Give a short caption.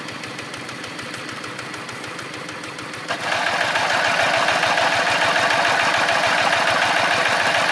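Single-cylinder diesel engine of a two-wheel walking tractor running steadily under load.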